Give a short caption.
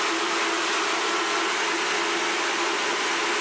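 Sawmill log-processing machinery running while a log feeds through a saw.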